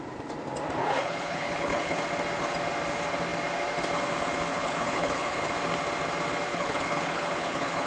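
Metal lathe: a few sharp clicks as the workpiece is clamped in the three-jaw chuck, then the spindle starts up with a rising whine about a second in. It settles into a steady motor-and-gear whine and hum.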